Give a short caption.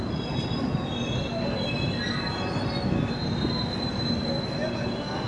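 Moving passenger train: its wheels squeal against the rails in steady high tones over the coach's rumble.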